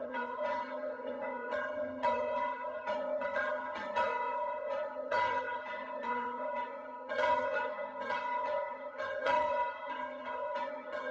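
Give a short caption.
A set of four manually rung church bells ringing a continuous, rapid peal.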